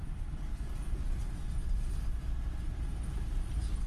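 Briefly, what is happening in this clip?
Inside a Volvo MCV Evora single-deck bus on the move: steady engine and road rumble, with the engine note slowly rising and falling as the bus changes speed.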